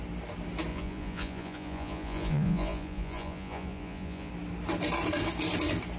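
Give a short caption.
Scattered light clicks and scrapes of a plastic strip and a metal pop-up stopper in a bathroom sink drain, as the strip is worked down the drain to snag hair.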